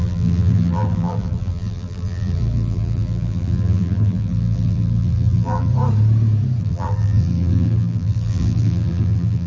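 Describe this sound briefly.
Nissan Hardbody D21 pickup's engine idling steadily with a lumpy low pulse.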